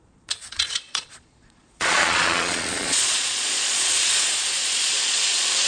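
A few light metal clicks from the shock's spring seat being handled. Then, about two seconds in, a media blast cabinet's gun starts with a loud, steady hiss of air and grit, blasting the motorcycle's rear shock body and spring seat.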